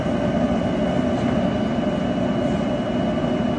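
A dehumidifier running with a steady hum and a thin, constant high whine. Two light clicks from parts being handled, one just after the start and one near the end.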